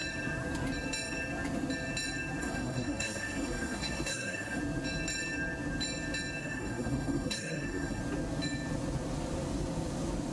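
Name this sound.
locomotive bell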